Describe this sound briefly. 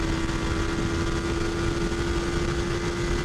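Motorcycle engine running hard at high, nearly steady revs while riding.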